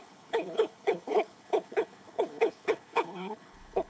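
Dresdner chickens clucking, a run of short calls at about three a second.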